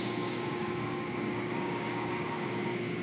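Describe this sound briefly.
Automatic car wash running, heard from inside the car: cloth strips and brushes swishing over the glass and water spraying, over a steady machinery hum.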